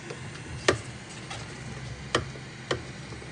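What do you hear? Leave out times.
A few sharp, light clicks.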